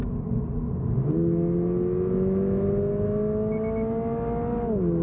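Toyota GR86's 2.4-litre flat-four engine pulling hard under acceleration: its note steps up about half a second in, climbs steadily through the revs, then drops sharply near the end as the automatic gearbox shifts up. Three quick short beeps sound midway.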